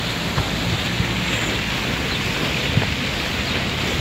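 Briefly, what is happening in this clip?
Steady outdoor hiss with a low rumble underneath and a few faint clicks scattered through it.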